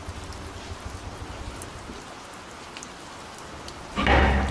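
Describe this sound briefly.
Steady rain falling outside.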